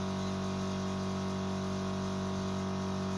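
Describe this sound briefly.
Electric air compressor running steadily with a constant hum as it pumps up its tank.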